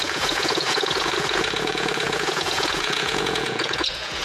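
BMW X3 20d's four-cylinder diesel engine, removed from the car and fed starting spray, firing and running, then cutting out suddenly about four seconds in. It starts readily, which shows the engine is still alive.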